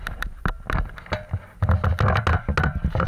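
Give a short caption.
Snow-plow golf cart running, with an uneven low rumble and many sharp clicks and rattles.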